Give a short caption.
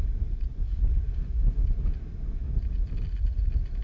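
Wind buffeting the camera microphone: a loud, unsteady low rumble that rises and falls.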